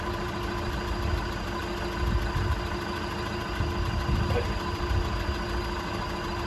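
An engine running steadily, with a low rumble and a constant hum.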